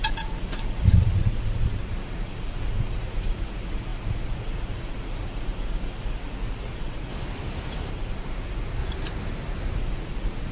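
Steady background hiss with a light metallic clink just after the start and a brief low rumble about a second in, from a Jeep rear axle shaft being handled.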